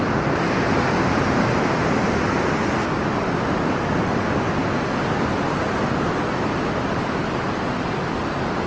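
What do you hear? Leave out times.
Steady rush of ocean surf breaking and washing toward the shore, with some wind noise on the microphone.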